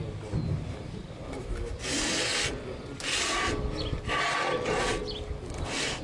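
Cloth rag rubbed hard around the metal hub of a combine header auger's overrunning clutch, wiping it clean: four or five scrubbing strokes of about half a second each, starting about one and a half seconds in.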